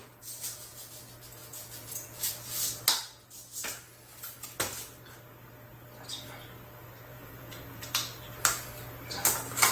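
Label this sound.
dishes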